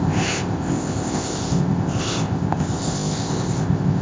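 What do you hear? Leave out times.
Chalk scratching on a chalkboard in a series of short strokes as a wavy outline is drawn, over a faint steady low hum.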